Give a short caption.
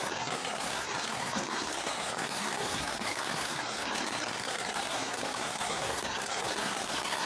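Steady, heavy rain falling on a tarp tent roof, heard from inside the tent as a dense, even hiss of countless drop ticks.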